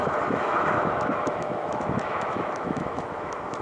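Jet engine noise from a Boeing 737-800's CFM56-7B engines as the airliner rolls along the runway after landing: a steady hiss that slowly fades, with wind buffeting the microphone.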